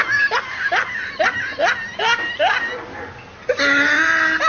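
Exaggerated mouth noises from a man eating fufu by hand: a quick run of short rising squeaky smacks, about three a second, then a long hummed 'mmm' about three and a half seconds in.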